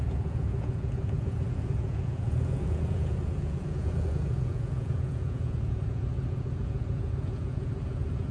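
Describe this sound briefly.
A lifted 2020 Chevrolet Silverado pickup running with a steady low rumble.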